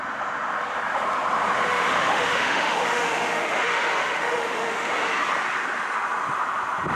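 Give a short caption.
An East Midlands Railway Class 158 diesel multiple unit, two units coupled, passing through the station at speed.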